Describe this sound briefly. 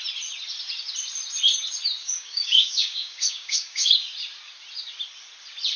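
Small songbirds chirping and twittering.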